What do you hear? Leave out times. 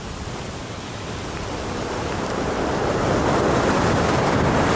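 Ocean surf breaking on a beach.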